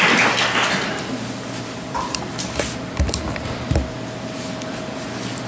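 Audience applause fading out over the first second or so. Then a few knocks and clicks of a lectern microphone being handled, three or so seconds in and again at four seconds.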